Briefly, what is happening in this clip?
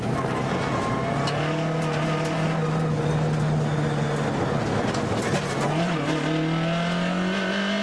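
Škoda Felicia Kit Car rally car's engine heard from inside the cabin, driven hard.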